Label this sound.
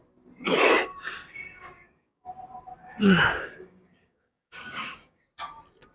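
human breathing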